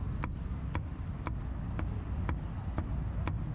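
Cleaver chopping roast pork on a wooden cutting board with steady, even strokes about two a second, over a constant low rumble.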